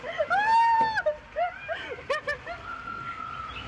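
Women shrieking and crying out while sliding down an enclosed water-slide tube: one long rising-and-falling shriek about a second in, then shorter cries, with water sloshing in the tube.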